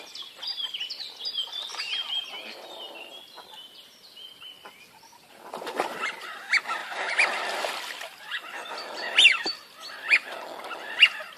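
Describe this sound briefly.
A flock of dabbling ducks, wigeon and pintails among them, calling on the water: many short overlapping calls and whistles.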